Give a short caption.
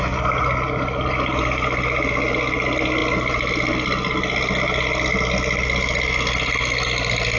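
Powertrac 4455 BT Plus tractor's diesel engine running steadily under load while driving a rotavator through dry soil.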